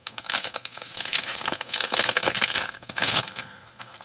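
Clear plastic die packaging crinkling and rustling as it is handled, in irregular bursts for about three seconds before it stops.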